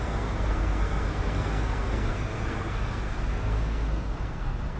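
City street traffic: a steady low rumble of vehicle engines under a wash of road noise, a little fuller through the middle.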